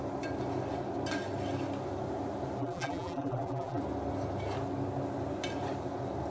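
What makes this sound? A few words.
stirring spoon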